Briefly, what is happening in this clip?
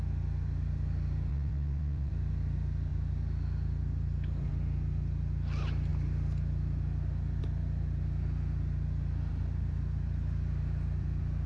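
Engine of a high-pressure drain jetter idling steadily, a loud, even low drone.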